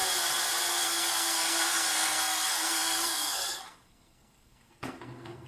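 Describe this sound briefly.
Handheld electric drill running steadily as it bores a hole through a bottle cap into a piece of wood, its pitch dipping slightly under load.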